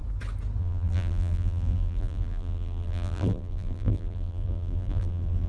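Clicks and knocks of an SUV's doors and interior being handled as the front and rear doors are opened, with one louder thump about three seconds in, over a steady low rumble.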